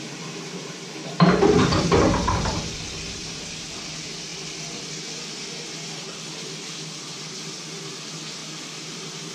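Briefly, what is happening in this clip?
Kitchen tap running steadily into a stainless steel sink while dishes are washed.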